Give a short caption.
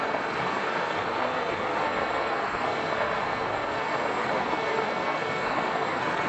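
Radio-controlled A-10 model plane in flight, heard through its onboard camera: a loud, steady rush of motor noise and airflow that doesn't let up.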